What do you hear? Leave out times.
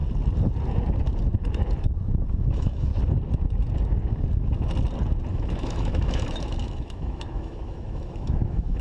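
Downhill mountain bike descending a dirt trail at speed: wind buffeting the chest-mounted camera's microphone over the rolling of the tyres, with frequent sharp rattles and knocks from the bike over bumps.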